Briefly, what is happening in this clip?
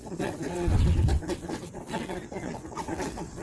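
A flock of American white ibises feeding, with a steady low chatter of calls and many small clicks of bills picking at feed on concrete. Three brief low thumps stand out.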